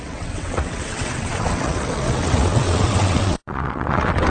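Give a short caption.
Toyota Yaris driving through a shallow rocky stream: water splashing and rushing under the tyres over the low rumble of the car.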